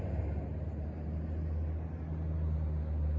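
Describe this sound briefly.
A loud motorcycle engine approaching.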